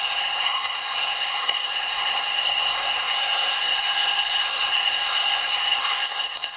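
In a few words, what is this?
whine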